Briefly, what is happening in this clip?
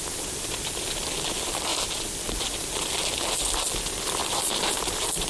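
Sounds of life in the soil picked up by a sensor buried in the ground: irregular scratching, crackling and rustling over a steady hiss.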